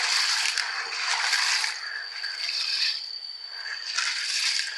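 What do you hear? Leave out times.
A hand rubbing and squeezing dried black-eyed beans in water in a bowl to wash them.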